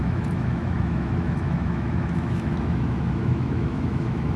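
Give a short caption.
A steady low mechanical hum with a faint hiss over it, unchanging throughout, with no distinct knocks or clicks.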